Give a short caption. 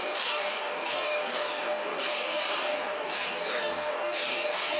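Machine-shop noise.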